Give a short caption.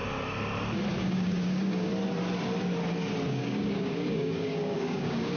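Sprint car's V8 engine heard from an onboard camera, revving up and easing off in repeated swells as the car laps a dirt oval.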